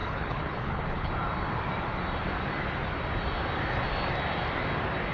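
Steady jet aircraft engine rumble, heaviest in the low range, with a faint thin high whine above it.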